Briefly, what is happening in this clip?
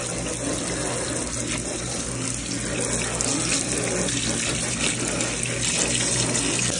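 Kitchen tap running, the water spraying onto produce in a stainless steel sink.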